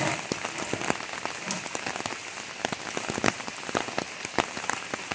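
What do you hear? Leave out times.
Steady rain, a dense patter of drops falling on corrugated roof sheets and wet ground.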